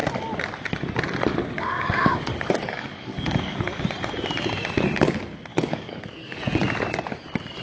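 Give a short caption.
Neighbourhood fireworks and firecrackers popping and crackling without a break, with voices in the background.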